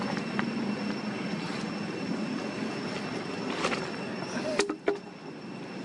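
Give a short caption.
Indistinct background voices of people talking over steady outdoor noise, with a thin, high, steady whine.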